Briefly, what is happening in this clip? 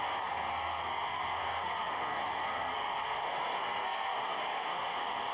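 Steady, even rushing noise with no distinct events, typical of the hiss on an old newsreel soundtrack.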